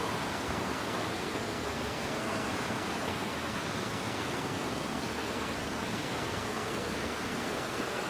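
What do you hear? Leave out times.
Steady rush of water streaming around a bowl waterslide and pouring down its central drain.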